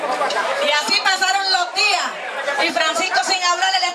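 Speech: a woman's voice through a microphone, with chatter from the people around.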